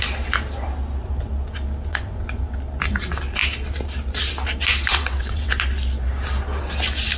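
Sheet of paper being folded and creased by hand: faint crinkling and scattered small ticks, with a few sharper ones about five seconds in.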